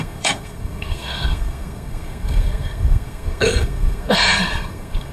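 Aluminium soda can set down on a plastic tray with two sharp clicks, then, after a swallow of cola, two short throat sounds from the drinker about three and a half and four and a half seconds in, the second louder.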